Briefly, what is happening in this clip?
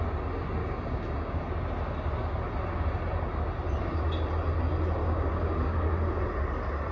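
Steady low engine rumble from the airport apron: a Boeing 737 airliner taxiing on its jet engines and an aircraft towing tractor driving past, blended together.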